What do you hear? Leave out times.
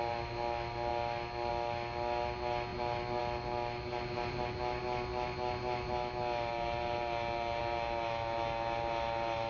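Motor and propeller of an RC FPV airplane in flight, heard from its onboard camera with wind rushing past. The engine note is steady.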